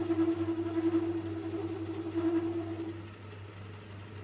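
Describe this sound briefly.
Old belt-driven metal lathe running with a steady low motor hum while turning an axle.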